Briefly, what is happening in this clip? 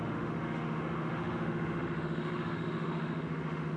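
Boat engine running steadily, a low hum made of several steady tones, heard from aboard the boat.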